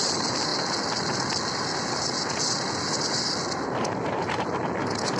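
Wind rushing over the microphone of a phone held at an open window of a moving car, over steady road and traffic noise.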